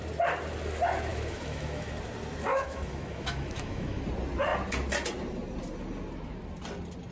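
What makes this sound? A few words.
dog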